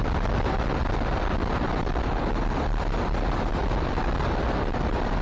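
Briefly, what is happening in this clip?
Loud, steady wind rushing over the microphone of a camera on a hang glider in flight, a constant deep buffeting rumble with no engine tone.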